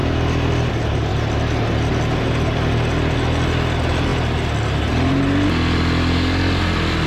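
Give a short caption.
Quad bike (ATV) engine running steadily as the rider drives, its pitch rising and falling a few times with the throttle, over a constant noisy rush.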